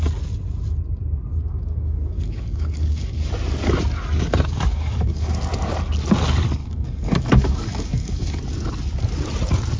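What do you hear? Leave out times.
Rustling and scraping as quilted reflective window covers inside a car are handled and pulled down, broken by sharp clicks and knocks, over a steady low hum.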